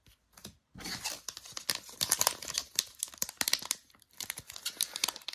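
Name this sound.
card pack wrapper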